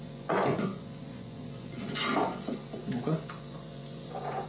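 Metal bread tin knocked against the table while a baked loaf is turned out of it: one loud, sharp metallic clatter a little after the start, then a softer clatter about two seconds later and a few light knocks.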